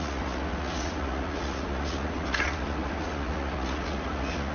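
Cloth pad rubbing shellac onto a wooden camera frame in a series of soft, short strokes, with a brief tap about two and a half seconds in. A steady low hum runs beneath.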